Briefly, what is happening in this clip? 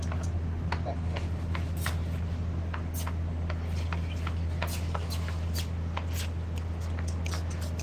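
A steady low hum, with sharp, irregularly spaced clicks and ticks scattered through it.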